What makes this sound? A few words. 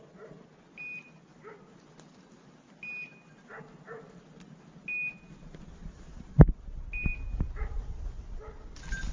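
beeper collar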